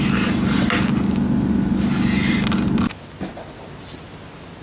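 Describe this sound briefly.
Sword and scabbard being handled.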